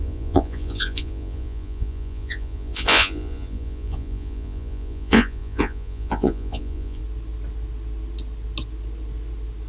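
A handful of faint, light clicks and taps from a partly disassembled Google Pixel 9a being handled as its motherboard is lifted out of the frame. The loudest click comes a little under three seconds in, with a few more around five to six seconds in, over near silence.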